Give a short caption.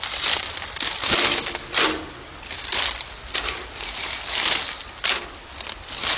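Dry fallen leaves rustling and crunching in irregular handfuls as they are piled by hand into a steel fire pit as tinder.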